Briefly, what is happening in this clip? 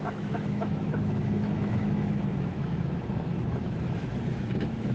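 A car's engine and tyres running steadily at low speed on a rough, narrow lane, heard from inside the cabin as a low drone with road noise. A few light knocks come through as it goes over bumps.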